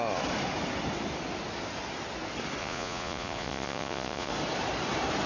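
Small surf waves washing in over a shallow sandy beach, a steady rushing noise, with wind on the microphone.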